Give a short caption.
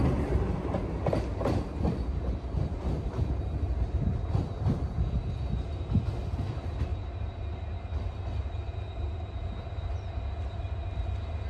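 Vande Bharat Express electric train set pulling out, its coaches rolling past close by with wheels clicking in a quick, repeated clatter over the rail joints above a low rumble.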